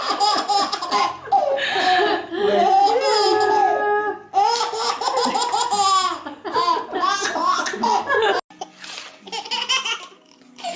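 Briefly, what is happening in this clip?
A baby laughing hard in long runs of belly laughs.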